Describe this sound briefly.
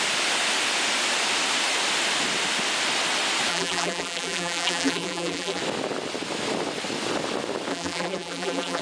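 Water spilling over the overflow spillway of a concrete gravity dam during a release, a loud, steady rushing.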